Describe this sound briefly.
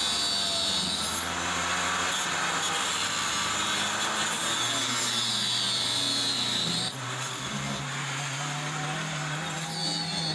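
Angle grinder running and grinding into welded steel pieces at a sailboat's swing-keel mount, throwing sparks.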